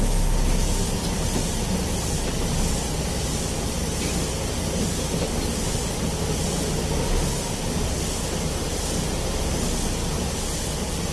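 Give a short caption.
Inside a moving truck cab.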